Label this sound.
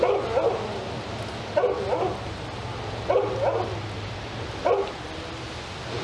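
dog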